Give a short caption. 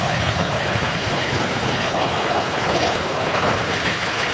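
F-35B's jet engine and shaft-driven lift fan running at hover power: a loud, steady rush of jet noise with faint high whining tones in it.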